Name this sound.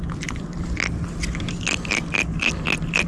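fish unhooking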